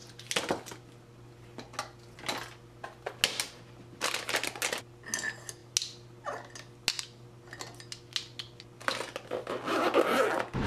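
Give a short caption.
Zippered toiletry pouches and packets handled and packed on a hard counter: a string of short clicks, rustles and light knocks over a steady low hum.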